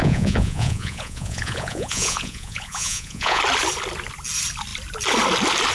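Water splashing and swishing beside a small boat in separate bursts about a second and a half apart, with a louder one at the start.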